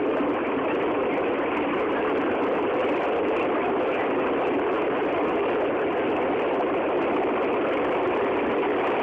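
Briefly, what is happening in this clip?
Subway train running, a loud steady noise that holds level and does not change.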